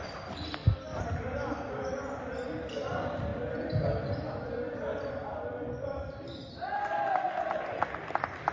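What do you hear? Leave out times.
Live high-school basketball game in a gymnasium: a basketball dribbled on the hardwood floor, with players' and spectators' voices calling out throughout, echoing in the hall.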